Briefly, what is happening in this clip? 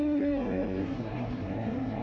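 Onboard two-stroke snocross race sled engine revving hard and dropping back over and over as it rides the race track.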